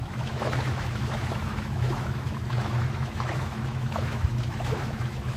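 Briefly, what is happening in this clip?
Small waves lapping and washing on a sandy shoreline, with many small splashes, over a steady low hum.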